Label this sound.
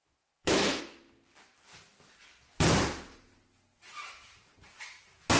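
balloon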